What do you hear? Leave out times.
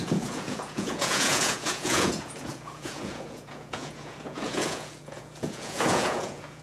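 Black fabric skirt for a Fresnel light being picked up and handled: repeated rustling and swishing of heavy cloth.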